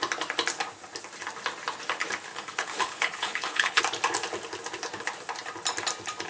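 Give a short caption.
Wire whisk rapidly clicking and scraping against the sides and bottom of a small stainless steel saucepan, whisking an orange sauce.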